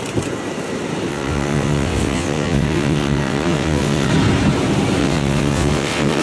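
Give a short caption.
Twin-engine jet airliner's engines at takeoff power during the takeoff roll.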